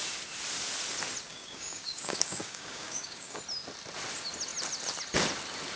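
A tarp rustling as it is lifted and pulled into shape, with footsteps and knocks in dry leaf litter. Birds chirp now and then, with a quick trill about four and a half seconds in.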